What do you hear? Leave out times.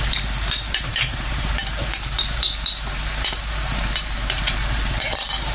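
Oil sizzling in an aluminium pan as chopped onions, cumin and bay leaves fry, while a spice paste is added and stirred in with a wooden spoon.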